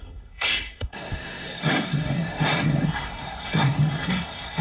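Inkjet printer starting up with a sharp clack about half a second in, then running with a steady low hum broken by repeated short mechanical passes as it feeds paper from the rear slot.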